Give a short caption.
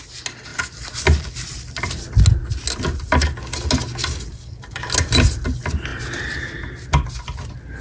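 Light, scattered clicks and taps of small steel parts, a spring and lever being worked by hand into the throat plate positioning bracket of a Singer 500J sewing machine.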